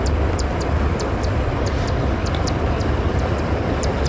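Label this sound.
ambient rumble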